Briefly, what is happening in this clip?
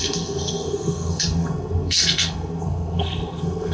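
Hands pressing and poking glitter slime topped with shaving cream: several short, sharp wet squishes.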